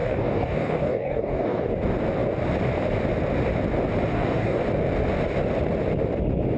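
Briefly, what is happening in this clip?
Steady rush of airflow and motor noise heard through a GoPro riding on a Skywalker 1900 FPV plane in flight. The upper part of the noise dips briefly a few times.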